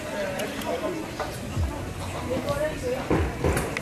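Indistinct voices of people talking in the background, with a few dull thumps near the end.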